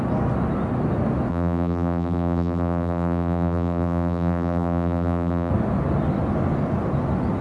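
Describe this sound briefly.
Steady low outdoor rumble with no distinct events, and faint short high tones now and then.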